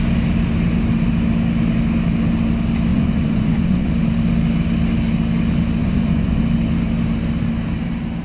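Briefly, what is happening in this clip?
Siemens Desiro diesel multiple unit's engines running as the train pulls slowly away from the halt.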